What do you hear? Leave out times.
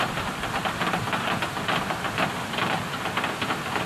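Small mountain stream running below a footbridge: a steady crackling trickle of water.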